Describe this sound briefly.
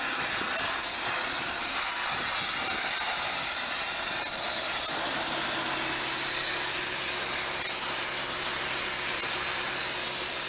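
Abrasive blast nozzle hissing steadily as compressed air and grit strip paint from a car body, fed by a towable diesel air compressor.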